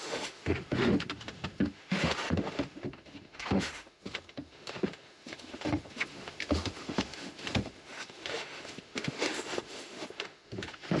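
Irregular rustling, clicks and knocks of a person shifting about and handling clothing and gear close to the microphone.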